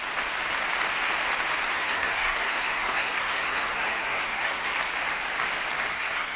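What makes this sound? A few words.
applause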